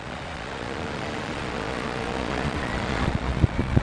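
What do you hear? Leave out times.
A car driving and picking up speed: steady road and tyre noise that grows louder.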